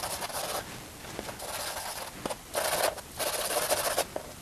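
Stick of charcoal scratching across drawing paper in about four short shading strokes, faint, with brief pauses between them.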